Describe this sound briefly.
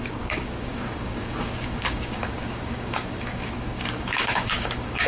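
Plastic blister packaging of a toy car being worked open by hand: irregular clicks and crackles of the plastic, some sharper snaps among them, over a steady low hum.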